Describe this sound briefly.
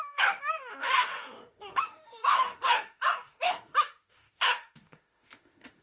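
Bullmastiff puppy barking over and over during play-fighting.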